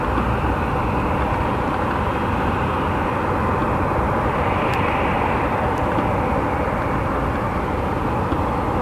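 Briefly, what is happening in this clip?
Airbus A321's jet engines heard as the airliner rolls out along the runway after touchdown.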